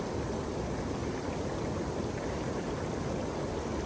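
Fast river water rushing steadily below a low weir, with the current running high from a dam release.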